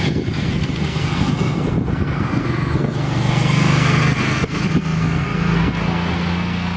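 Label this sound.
vehicle engine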